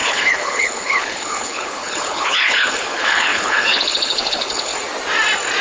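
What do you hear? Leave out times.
Assorted bird calls and chirps with short whistled glides over steady natural background noise.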